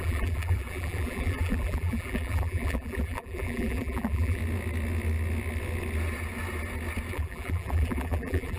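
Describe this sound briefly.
Wind rumble on a bike-mounted action camera mixed with the hiss and rattle of knobby mountain-bike tyres rolling over dirt singletrack.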